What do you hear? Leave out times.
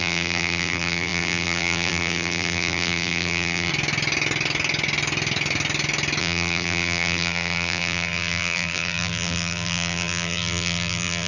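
Small boat's engine running steadily: a constant low hum under a wide hiss.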